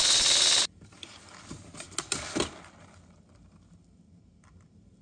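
Airsoft P90 firing a full-auto burst, a loud dense rattle that cuts off abruptly about half a second in. It is followed by light plastic clicks and rattles as the clear plastic safety glasses are handled, then a few faint clicks.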